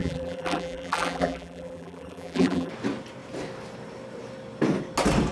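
Scattered knocks and thuds of a bag being handled and carried out through a wooden door, with two loud bangs close together near the end before the sound cuts off.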